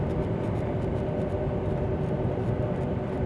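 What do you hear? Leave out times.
Cabin noise of a Boeing 757-200 rolling on the ground after landing: a steady rush of engine and air noise with a low hum and several steady whining tones.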